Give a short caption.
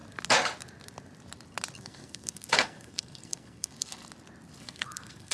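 Wood fire of twigs and split firewood burning in a folding stainless-steel fire pit, crackling with sharp scattered pops over a steady low hiss.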